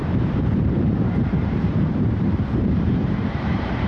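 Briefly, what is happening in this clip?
Strong gusty wind buffeting the microphone, a steady low rumble without a break.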